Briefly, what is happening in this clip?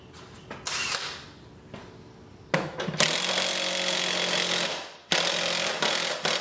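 Cordless impact wrench hammering on the nut of a mower deck's blade spindle pulley in bursts.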